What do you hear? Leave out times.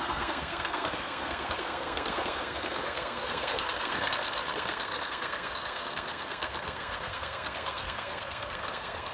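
Garden-scale model trains running along elevated track: a steady mechanical rattle and whir with a faint high whine throughout.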